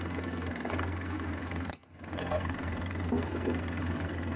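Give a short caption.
Aluminium pressure cooker lid being fitted and closed: a few light metal knocks and clicks over a steady low hum.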